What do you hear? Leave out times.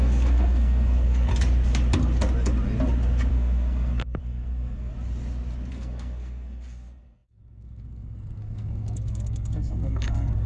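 Steady low drone of the party boat's engine.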